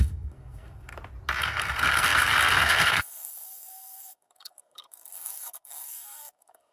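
Cordless reciprocating saw cutting into the plastic case of a sealed lead-acid battery: a loud burst of cutting noise from about one and a half seconds in, lasting under two seconds, then the sound drops away abruptly to faint scattered scratching.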